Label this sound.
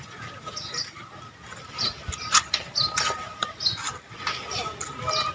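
outdoor ambience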